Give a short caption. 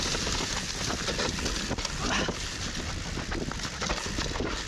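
Mountain bike riding down a dirt trail: steady tyre noise with frequent knocks and rattles from the bike over bumps, and wind on the microphone.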